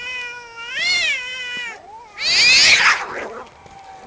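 Street cats fighting: a long, drawn-out yowl that swells up in pitch and falls back midway, then a loud, harsh screech about two and a half seconds in.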